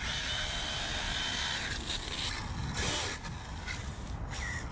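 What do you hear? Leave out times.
Arrma Kraton EXB 1/8-scale RC truggy's brushless motor and drivetrain whining in repeated bursts of acceleration, with short lulls between runs.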